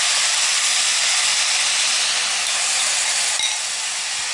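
Cooked Surti papdi and tuvar beans sizzling in hot oil in a metal kadai as a steel spoon stirs them. The sizzle is steady and eases off slightly, with one short tap of the spoon against the pan about three and a half seconds in.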